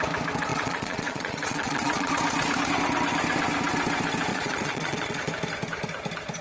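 Yanmar 8 hp single-cylinder diesel engine of a converted ride-on tractor running under load as it climbs over a mound of soil, with a steady, rapid firing beat. It grows a little louder about one and a half seconds in and eases off toward the end.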